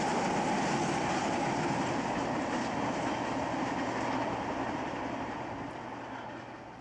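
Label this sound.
freight train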